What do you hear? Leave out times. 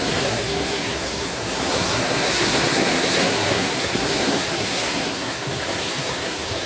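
Sea waves washing and breaking against the rocks of a breakwater, rising and falling in surges, with wind buffeting the microphone.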